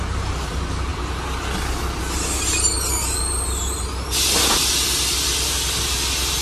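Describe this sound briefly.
Transbus Trident double-decker bus idling, heard from the lower deck as a steady low engine drone.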